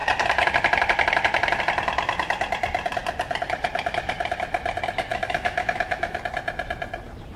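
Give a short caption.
An animal calling.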